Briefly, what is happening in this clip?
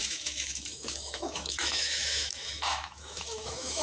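A flock of hens and roosters pecking at scattered feed.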